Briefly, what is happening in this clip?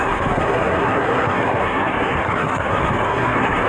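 Steady wash of sea surf and wind at a rocky shoreline, with scattered short clicks.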